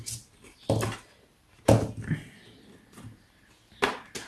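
Plastic Q-Snap cross-stitch frame pieces being handled and pushed together during assembly: a series of light, irregular knocks and clicks.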